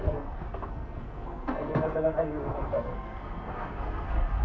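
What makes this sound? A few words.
wind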